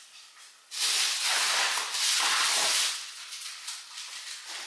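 Rustling, shuffling noise in several swells from about a second in, dying away after about three seconds.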